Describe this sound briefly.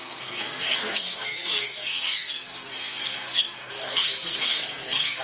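A flock of caged budgerigars chattering and squawking: a dense, unbroken stream of short chirps, warbles and screeches from many birds at once.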